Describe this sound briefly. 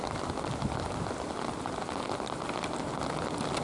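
Heavy rain falling, a steady rush with many close raindrops ticking and tapping.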